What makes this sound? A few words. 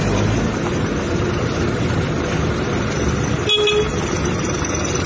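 car horn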